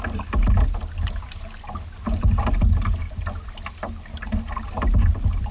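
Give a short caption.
Kayak paddling on open water.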